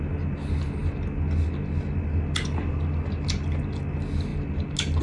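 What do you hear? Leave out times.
A person chewing and eating chicken halang-halang, with wet mouth smacks and short sharp clicks, like a utensil tapping a bowl, scattered throughout.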